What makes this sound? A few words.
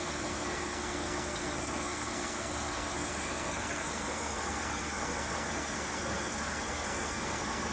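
combine harvester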